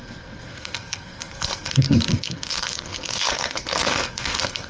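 Trading card pack wrapper being torn open and crinkled by hand: a run of crackling rustles and ticks, loudest about three to three and a half seconds in.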